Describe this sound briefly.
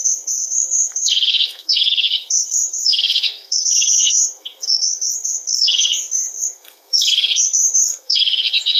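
Crested tit calling over and over.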